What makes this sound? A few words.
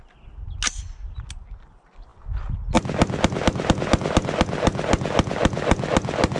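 gun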